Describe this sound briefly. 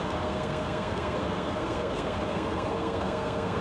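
Steady cabin noise of a jet airliner taxiing at low engine power, heard from inside the cabin: an even rumble and rush with two steady whining tones over it.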